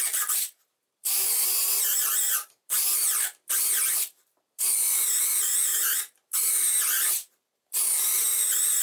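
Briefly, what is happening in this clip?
Parkside Performance 12V brushless cordless drill driver (PBSPA 12 B2) drilling hole after hole on its 2 Ah battery during a run-down test.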